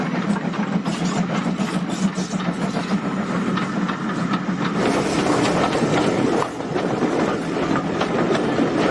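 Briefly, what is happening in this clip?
BR Ivatt Class 2MT 2-6-2T steam locomotive working a passenger train under steam, its two-cylinder exhaust beating in a fast, even rhythm.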